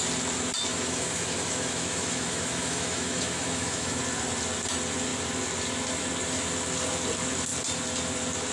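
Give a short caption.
Chopped onions sizzling steadily in hot oil in a kadhai, frying until light yellow to light brown. A metal ladle stirring them knocks against the pan several times.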